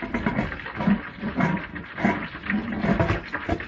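Stainless-steel pressure cooker lid being closed and locked by its handle: an irregular run of metal scrapes and clanks, with water moving in the pot.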